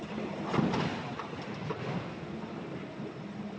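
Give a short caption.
Heavy tracked excavators' diesel engines and hydraulics running steadily while loading rock into a steel dump truck.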